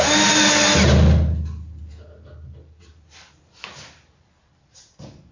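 Cordless drill-driver driving a screw through a metal angle bracket into wood, running for about a second and then stopping, followed by a few light knocks as it is handled.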